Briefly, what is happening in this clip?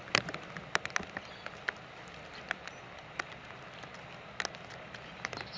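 Rain falling: a steady light hiss with many sharp, irregular taps of drops landing close by.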